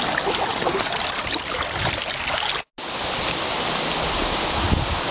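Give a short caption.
River water rushing over shallows around an inflatable kayak.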